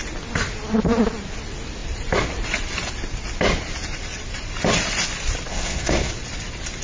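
Dry bean pods and stalks snapping and rustling as they are picked by hand: a sharp snap about every second and a quarter. A person gives a brief murmur about a second in.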